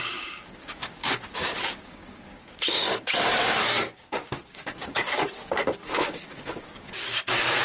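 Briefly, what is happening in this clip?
Intermittent workshop noise: short runs of a power drill with knocks and clatter of metal and wood pieces in between.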